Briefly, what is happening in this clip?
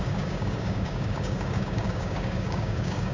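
Horses' hooves clip-clopping on an asphalt street as horse-drawn wagons pass.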